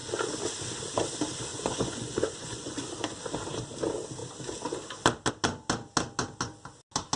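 Diced vegetables sizzling in oil in a stainless steel pot while being stirred with a wooden spoon. In the last few seconds the stirring turns into a run of sharp clicks, about four a second, as the spoon knocks against the pot.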